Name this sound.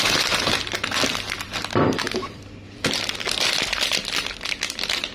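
plastic wrapper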